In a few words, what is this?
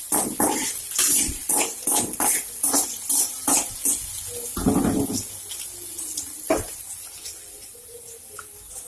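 frying pan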